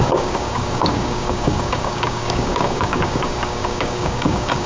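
Buttons being pressed on a Fire-Lite MS-10UD fire alarm control panel's built-in keypad: a quick, irregular series of small clicks as the panel is put into programming mode and a password is keyed in.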